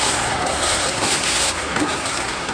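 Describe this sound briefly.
Plastic wrapping rustling and crinkling as it is handled and pulled, with many small irregular crackles.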